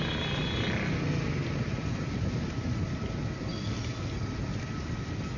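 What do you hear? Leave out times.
Motor scooter riding in city traffic: the engine and road noise make a steady loud rumble.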